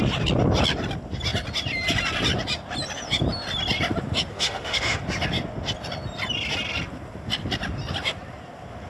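A flock of gulls calling overhead, with a busy flutter of wingbeats from gulls and pigeons taking off and landing close by. The calls and flapping thin out near the end.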